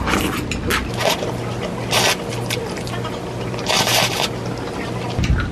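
A person eating spaghetti close to the microphone: a string of short, noisy chewing and mouth sounds, the loudest about one, two and four seconds in.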